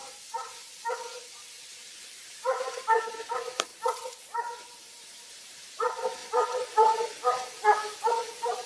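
Belarusian hound baying in runs of repeated yelping barks, the voice of a scent hound driving a hare on its trail. The barking breaks off twice, then comes thicker and faster from about five and a half seconds in.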